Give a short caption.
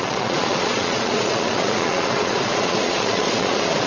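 Aircraft turbine engine running steadily, an even rushing noise with a thin high whine over it.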